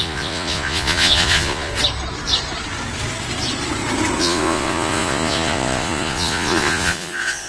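Birds chirping and cooing over a steady low outdoor rumble; the rumble cuts off suddenly about seven seconds in.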